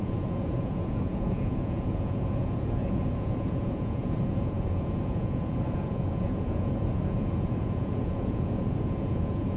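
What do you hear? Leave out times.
Airbus A380 cabin noise from a window seat by the wing on approach: a steady low roar of airflow and the Rolls-Royce Trent 900 engines.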